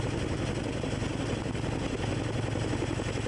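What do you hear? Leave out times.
Boeing CH-47 Chinook tandem-rotor helicopter carrying a sling load, its rotors beating rapidly over the steady noise of its twin turboshaft engines.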